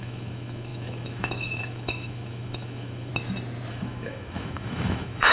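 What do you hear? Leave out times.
A ceramic plate's edge tapping and clinking lightly a few times against a glass bowl as chopped peppers and cilantro are pushed off it.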